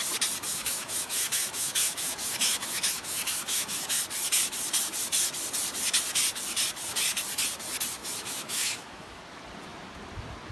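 Strip of 320-grit emery cloth pulled back and forth around a steel waterwheel shaft, shoeshine fashion, polishing off scratches and high spots before new bearings go on. The strokes come evenly, about five a second, and stop about nine seconds in.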